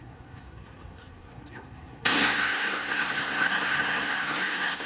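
After about two seconds of quiet, an angle grinder with a thin cut-off wheel cuts steadily through a steel rod with a loud hiss. It stops suddenly near the end.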